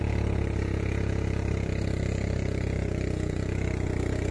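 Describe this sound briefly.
Quad bike (ATV) engine running while riding over sand.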